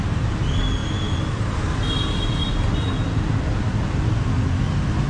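Street traffic: a steady rumble of passing motorbikes and cars, with a few brief high-pitched tones about half a second in and again a couple of seconds later.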